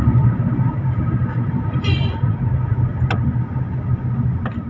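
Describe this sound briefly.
Steady low rumble of a running vehicle.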